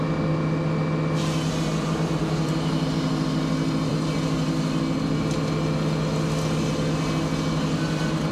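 Circular sawmill running steadily, its large circular blade sawing a slab off the side of a hard maple log to flatten it. The blade is in the cut from about a second in until near the end, adding a higher-pitched cutting noise over the steady hum of the mill.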